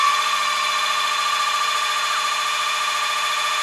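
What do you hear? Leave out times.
A single sharp click.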